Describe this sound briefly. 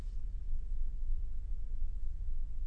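Renault Safrane 2.0's four-cylinder petrol engine idling steadily at about 1,000 rpm, heard from inside the cabin as a low, even hum.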